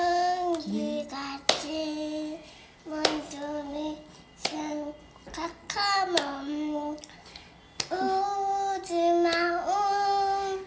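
A two-year-old girl singing unaccompanied in a high voice, in short phrases with brief pauses between them. A few sharp clicks fall between the phrases.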